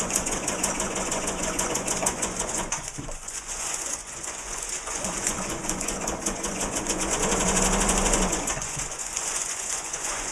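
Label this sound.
sewing machine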